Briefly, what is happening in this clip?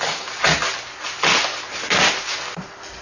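Clear plastic wrapping being pulled and torn off a cardboard box.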